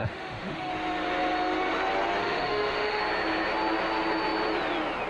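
Chainsaw running at a steady high speed as it cuts through a wall block, its pitch falling away as it winds down near the end.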